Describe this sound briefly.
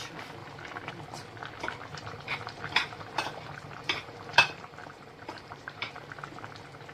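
A pot of couscous broth with vegetables and chickpeas boiling, bubbling and popping steadily.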